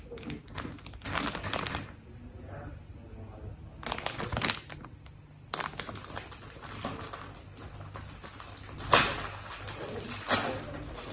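Plastic balloon packaging and a folded foil Mylar balloon crinkling as they are handled and the bag is opened, in several separate bursts, the sharpest crackle about eight and a half seconds in.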